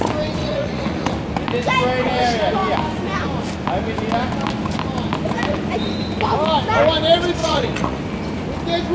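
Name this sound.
tennis racket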